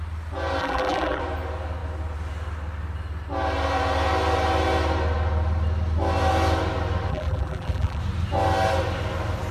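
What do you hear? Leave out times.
Diesel freight locomotive's multi-tone air horn sounding about six blasts over the low rumble of its engine, the last blast the longest and loudest: the warning signal for a grade crossing.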